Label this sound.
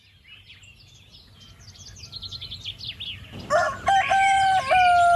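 rooster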